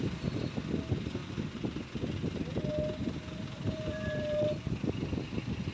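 Motorcycle and car engines running in slow stop-and-go traffic, a steady rumble with short horn beeps twice in the middle.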